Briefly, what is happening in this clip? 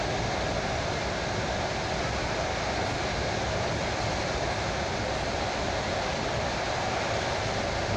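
Steady running noise of a suburban electric train (elektrichka) at speed, heard from inside the carriage: an even, continuous rush of wheels on rails and air.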